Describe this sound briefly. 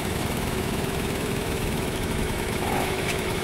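Several small moped engines running as the riders move at low speed, a steady drone.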